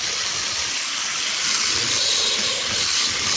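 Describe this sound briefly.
Angle grinder with a sanding disc sanding a wooden tabletop, a steady harsh hiss.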